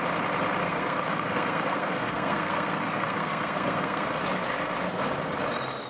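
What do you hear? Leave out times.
Engine of a Wittke Express manual side-loading garbage truck running steadily while its hydraulic packer cycles to compact recyclables in the hopper.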